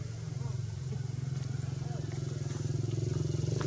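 A motorcycle engine running steadily close by, slowly getting louder.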